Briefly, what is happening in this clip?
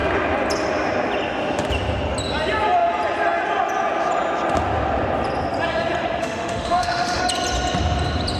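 A basketball being dribbled and bounced on a hardwood gym floor during play, a run of repeated thuds throughout. The sound echoes in a large sports hall.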